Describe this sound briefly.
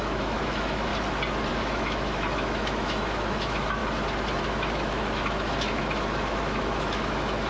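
Tractor engine running steadily under load as it pulls a Samco corn planter laying plastic mulch, with scattered light clicks and knocks from the planter.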